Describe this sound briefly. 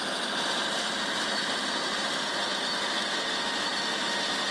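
AMAC ZM2 self-propelled onion harvester running steadily as it lifts a row of pickling onions: engine and lifting machinery at a constant pitch, with a steady whine.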